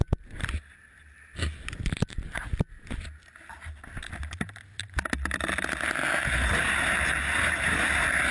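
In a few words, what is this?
skis on snow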